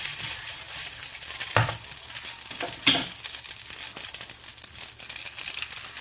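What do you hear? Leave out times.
Spaghetti with mushrooms and onion sizzling in hot oil in a frying pan, a steady crackling hiss.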